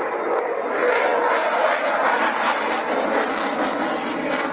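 Eurofighter Typhoon's twin EJ200 turbofan engines in afterburner: a loud, steady jet roar with a rapid crackle running through it.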